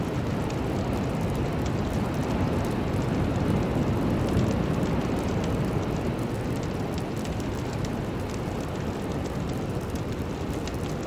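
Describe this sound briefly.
Steady, even rushing noise, heaviest in the low range, with no tune, beat or voice: the ambient noise bed of a chakra-balancing meditation track.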